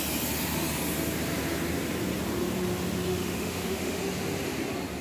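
Large intercity coach's diesel engine running as the bus moves close past, a loud, steady low drone with engine hum.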